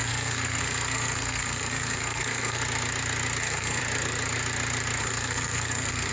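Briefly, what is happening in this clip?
Audi A4 B7 engine idling steadily, picked up through a wooden stick pressed against the alternator. The alternator runs smoothly with no grinding: its bearing has been replaced.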